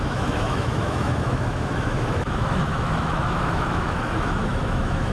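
Road traffic: car and motorcycle engines running close by, a loud, steady rumble with no break.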